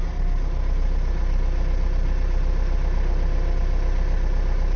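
Compact tractor engine running steadily at idle while the front loader's hydraulics raise the bucket.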